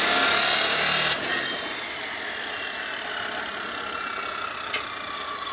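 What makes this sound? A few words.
power saw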